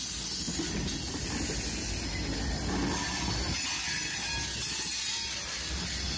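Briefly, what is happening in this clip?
Freight train tank cars rolling past close by, steel wheels grinding on the rails with high-pitched wheel squeal on a curve.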